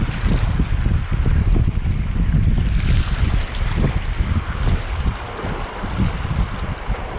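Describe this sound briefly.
Sea wind rumbling on the microphone, with small waves washing against the rocky shore now and then.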